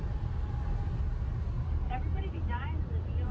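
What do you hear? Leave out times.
Steady low rumble of road and engine noise inside a moving car's cabin.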